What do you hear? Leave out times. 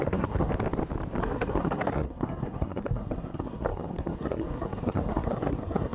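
Loud, steady wind buffeting the microphone of a pole-mounted camera, from the airflow of a tandem paraglider in flight.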